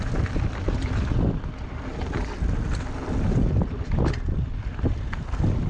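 Wind buffeting a GoPro microphone on a mountain bike ridden fast down a dirt trail, with rattles and sharp knocks from the bike over rough, jumpy ground.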